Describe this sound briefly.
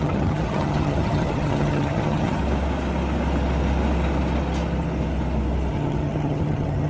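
Tamco Pro Z3000 combine harvester working through rice, with a steady low engine note from its Isuzu 6BG1 six-cylinder diesel under the churn of the header and threshing machinery.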